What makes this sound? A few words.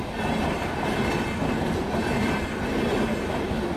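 train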